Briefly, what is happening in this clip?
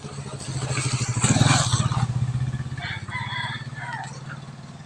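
Two motorcycles pass close by, one after the other.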